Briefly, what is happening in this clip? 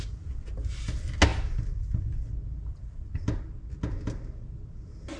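Handling knocks and light clinks of PVC plumbing work: a metal-lidded can of PVC cement and its applicator being handled, and a PVC adapter pushed onto an inch-and-a-half drain pipe.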